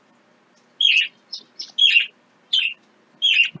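A bird chirping: a handful of short, high chirps spaced through the pause, starting about a second in.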